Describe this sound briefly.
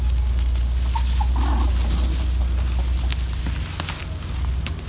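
Rustling, crackling and snapping of grass and dry stems underfoot as feet push through them.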